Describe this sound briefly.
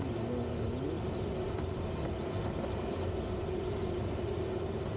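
Steady rush of airflow around a Duo Discus two-seat glider's cockpit in gliding flight, with a steady tone running through it.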